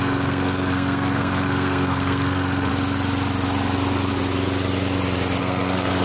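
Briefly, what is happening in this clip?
Tecumseh 5.5 hp single-cylinder four-stroke lawn mower engine running steadily and evenly, purring, after a carburetor clean and a throttle spring adjustment.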